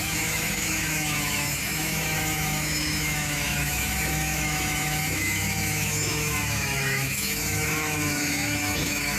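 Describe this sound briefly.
Angle grinder with an abrasive cut-off disc cutting into metal sheet: a steady, loud grinding hiss over the motor's whine, whose pitch wavers as the disc bites.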